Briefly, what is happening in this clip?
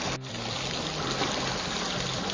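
Seawater lapping and trickling around shoreline rocks.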